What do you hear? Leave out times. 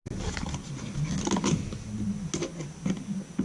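A duplex outlet is pressed into a plastic box extender and its long mounting screw driven in with a screwdriver: irregular clicks and scrapes of the metal screw and strap against the plastic.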